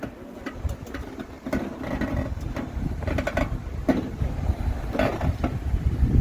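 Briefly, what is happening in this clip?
Off-road vehicle crawling at low speed over a rocky trail.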